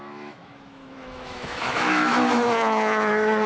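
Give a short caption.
Talbot Avenger rally car's four-cylinder engine under hard acceleration.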